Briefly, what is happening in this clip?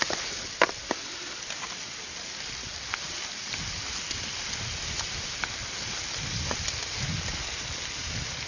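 Minced meat, cherry tomatoes and vegetables sizzling steadily in a frying pan over a wood fire, with scattered sharp pops.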